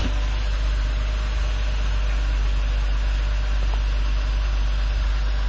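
Ford Territory engine idling steadily with a constant low drone and hiss, running after a cold start in 5-degree weather. There is a brief click about a quarter-second in.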